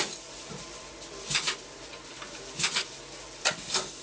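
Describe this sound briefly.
Rilecart R500 calendar wire-binding machine being worked by hand: a string of sharp, irregular clacks and knocks as it cycles and as calendars are loaded and pulled out, over a steady hum.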